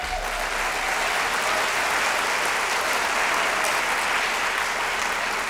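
Audience applauding, starting abruptly and tapering off slightly near the end.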